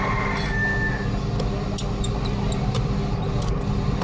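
Sharp small clicks and taps of fingers handling a plastic feature-phone body, scattered irregularly, the sharpest about two seconds in, over a steady low hum.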